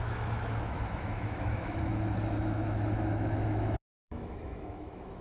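Jet engines of a twin-engine cargo airliner running steadily as it rolls along the runway, a loud even rush with a low hum under it. About four seconds in the sound cuts out abruptly for a moment at an edit, then returns quieter.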